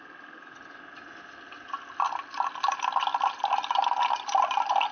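Single-serve pod coffee maker dispensing a stream of coffee into a stainless steel tumbler. A faint steady hum comes first; from about two seconds in, an irregular gurgling and splashing of liquid fills the cup more loudly.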